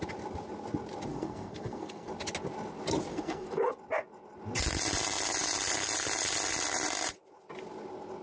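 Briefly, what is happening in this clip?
MIG welding arc laying welds on a replacement Land Rover Series 2a front spring hanger. It runs as several separate welds, each a steady hiss, with short pauses between them.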